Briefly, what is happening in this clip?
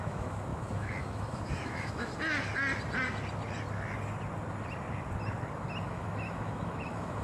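Canada goose goslings peeping.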